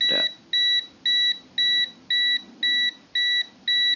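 Aneng AN8009 multimeter's non-contact voltage detector beeping at a steady rate of about two short high beeps a second, held close to a live mains cable: the beeping is its signal that it senses live voltage in the cable.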